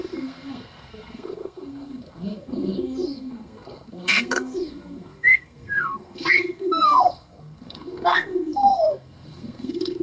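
Birds calling: a repeated low cooing runs throughout, and from about halfway sharp whistled notes that fall steeply in pitch join in several times. There is a single sharp click about a third of the way in.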